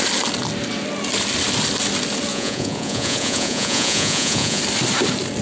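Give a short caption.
Clear plastic wrapping around a pair of sneakers crinkling in irregular, on-and-off rustles as hands handle the wrapped shoes.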